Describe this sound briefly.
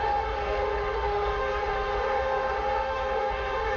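Diesel locomotive air horn, on the lead CSX SD70MAC of a freight train, sounding one long steady multi-note chord over a low rumble from the train.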